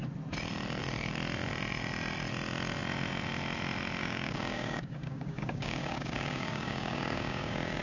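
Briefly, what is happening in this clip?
Kubota mini excavator's diesel engine running steadily, with long stretches of loud rushing noise as the machine works under load.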